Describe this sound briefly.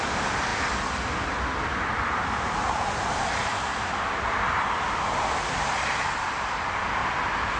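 Jet engines of a twin-engine Airbus A330 on final approach for a crosswind landing, a loud, steady rush of engine noise with gusty wind rumbling on the microphone.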